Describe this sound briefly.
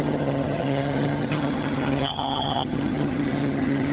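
An engine running steadily under the rush of a large gas-fed training fire.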